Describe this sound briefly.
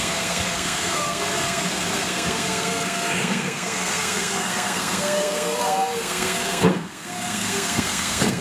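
Steady loud hiss of steam from a steam train pulling out along a platform.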